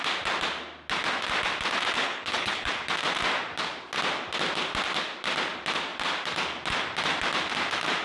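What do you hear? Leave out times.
A long hanging string of firecrackers going off in a rapid, continuous crackle of sharp bangs, with a few brief lulls.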